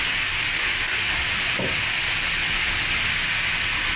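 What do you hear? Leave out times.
Stir-fry of Chinese cabbage, tofu and seafood sizzling steadily in an aluminium wok over a gas flame.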